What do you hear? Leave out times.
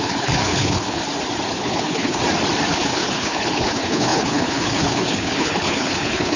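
Surf breaking along the beach: a steady wash of waves.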